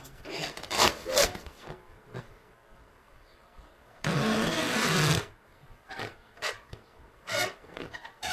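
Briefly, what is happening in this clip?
Inflated latex balloon being handled and written on with a marker pen: irregular short squeaks and rubs of pen tip and fingers on the rubber.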